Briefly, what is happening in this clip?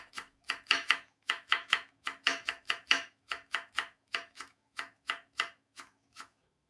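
Kitchen knife chopping a green onion stalk on a wooden cutting board.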